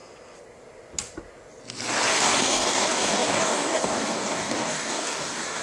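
An electric model Thomas the Tank Engine locomotive running along its track, its motor and wheels making a steady whirring rush that starts about two seconds in and fades a little as it moves away. A single sharp click comes just before it starts.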